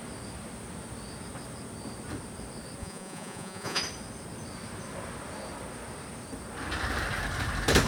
Mogimachi, Nagasaki, Nagasaki Prefecture, Japon - Chime
Few hours after Chaba typhoon in Mogi.